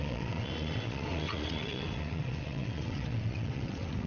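Steady low rumble of road traffic, with a faint click about one and a half seconds in.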